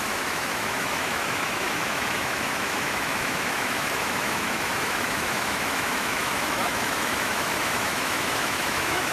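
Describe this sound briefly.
Steady rushing of a rocky mountain river running over small rapids.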